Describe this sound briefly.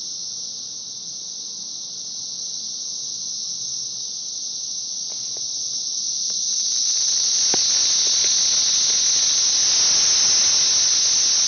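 Deafening chorus of thousands of Brood XIX periodical cicadas: one continuous, shrill, high-pitched drone.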